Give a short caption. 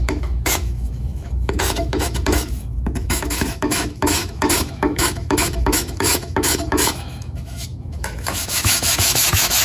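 A sandpaper-wrapped sanding block rubbed by hand over a mahogany picture-frame corner in quick back-and-forth strokes, levelling the filled miter joint.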